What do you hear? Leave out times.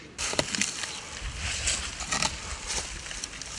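Dry straw and dead pumpkin vines crackling and rustling, with several sharp snaps, as a large pumpkin is handled among them.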